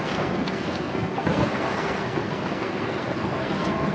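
Choppy lake water lapping against a small fishing boat, with wind on the microphone and a faint steady low hum.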